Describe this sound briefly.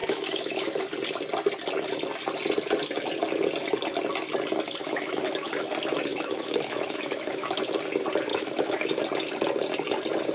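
Water flowing under mains pressure through an under-sink water filter system, a steady rushing hiss.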